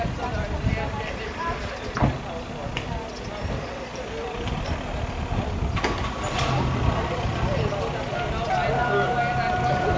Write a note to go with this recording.
easter morning, a local brassband on tour through the small villages around, playing some trad. tunes. recorded apr 12th, 2009.